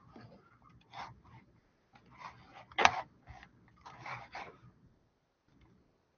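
Scattered rustling and taps from handling things at a desk, with one sharp click about three seconds in.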